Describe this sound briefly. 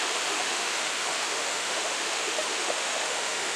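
Steady rushing of a waterfall cascading over rock.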